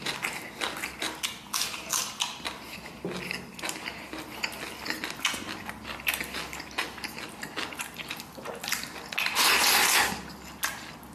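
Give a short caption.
Close-up eating sounds: a man chewing and slurping a bowl of rice, noodles and braised pork belly, with many small clicks of wooden chopsticks against a stainless steel bowl.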